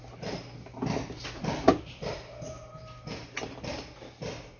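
Scattered clicks and knocks of fan-motor parts being handled as the stator coil is fitted into the motor housing, with one sharper click a little before the middle.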